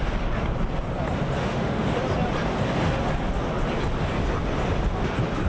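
Boat motor and water noise with wind buffeting the microphone, and indistinct voices.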